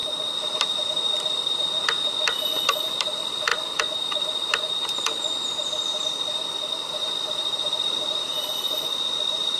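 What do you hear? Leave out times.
Sharp clicks from a Sony Alpha A580 camera's controls as its exposure is adjusted during recording.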